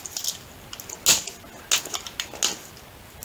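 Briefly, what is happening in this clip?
Fingernails picking at the tape on a rolled, plastic-wrapped sticker sheet.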